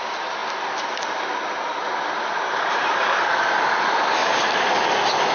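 Steady rushing background noise that gradually grows louder from about one and a half seconds in, with a couple of faint ticks near the start.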